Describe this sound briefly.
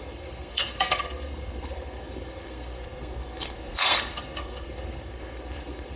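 Bamboo leaves rustling faintly as they are folded into a cone for a rice dumpling, with a few sharp clinks of a spoon against a bowl.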